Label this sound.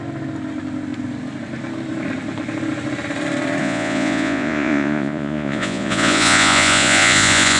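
engine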